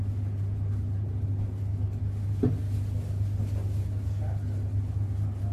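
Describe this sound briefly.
Steady low mechanical hum of commercial kitchen equipment.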